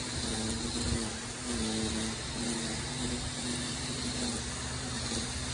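A steady engine hum, its low tone wavering slightly up and down.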